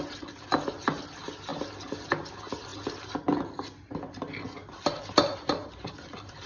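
Steel spoon stirring a thick flour-and-egg batter in a stainless steel bowl, scraping and clinking against the bowl in irregular taps.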